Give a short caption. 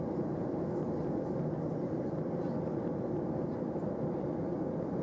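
Steady cabin noise of a Boeing 737-300 in cruise: a constant drone of its CFM56-3 turbofan engines and the airflow past the fuselage, heard from inside the cabin, with no change in pitch or level.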